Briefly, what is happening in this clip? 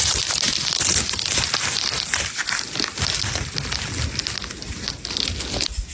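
Close, crackling rustle of dry pine needles, twigs and moss as a hand picks a mushroom from the forest floor.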